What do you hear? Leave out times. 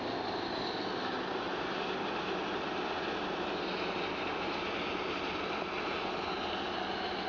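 Mobile tracked impact crusher running under load, crushing reinforced-concrete and ceramic demolition rubble.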